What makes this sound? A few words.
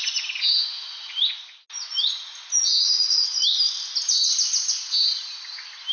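bird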